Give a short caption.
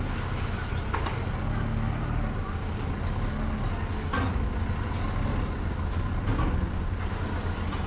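Forklift engine running under load as it shoves a steel shipping container.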